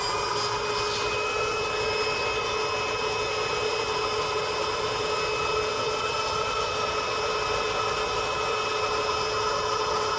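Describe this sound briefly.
Small 12-volt electric air pump inflating an air pillow.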